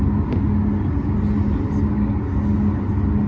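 Cabin noise inside a Boeing 737 MAX 9 taxiing: the steady rumble of its CFM LEAP-1B engines and airframe, with a low hum that drops out briefly every second or so.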